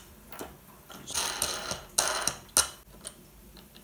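Wing nuts being handled and threaded by hand onto the ends of bolts: small metallic clicks and short scraping rasps, with a sharp click a little under three seconds in and fainter ticks after.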